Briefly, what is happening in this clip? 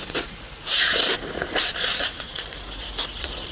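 Irregular rustling and scraping of a long garden hose being handled and pulled out, in short bursts with pauses between them.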